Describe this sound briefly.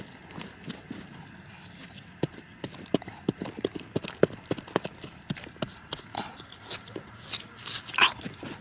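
Small metal hand trowel digging and scraping through loose, damp soil and gravel: a run of short scrapes, knocks and clicks as the blade strikes dirt and pebbles.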